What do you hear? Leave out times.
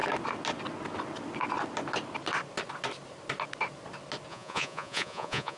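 Hand tools and small parts on wood.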